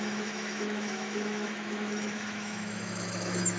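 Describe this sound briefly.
Metal lathe turning a steel tie rod ball end, the cutting tool shaving the spinning ball over the machine's steady hum.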